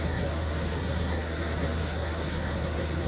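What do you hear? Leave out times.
Borewell drilling rig running steadily and loudly with a deep, unbroken hum, while water and slurry blown up out of the bore gush and splash out from under the rig: the bore is yielding water.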